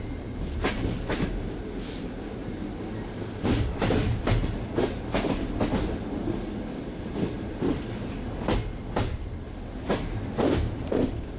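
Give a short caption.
Passenger train coach running over rough track: a steady low rumble of wheels on rail, broken by irregular clacks and knocks as the wheels strike rail joints. The knocking is typical of a line in poor technical condition.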